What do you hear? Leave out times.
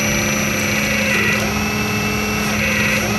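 Hydraulic pump of an RC4WD Earth Digger 4200XL scale excavator whining over a steady hum, its pitch dipping and recovering again and again as the boom and bucket work through the soil under load.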